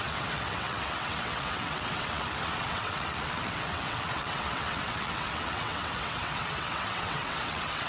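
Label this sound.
rain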